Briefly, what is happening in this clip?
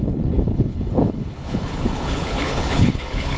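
Freight train of empty flatcars rolling past: a steady rumble and clatter of wheels on rail, with wind on the microphone.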